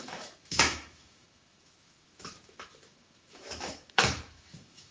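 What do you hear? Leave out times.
Cardboard fingerboard ramps being handled and moved around on a felt-covered table.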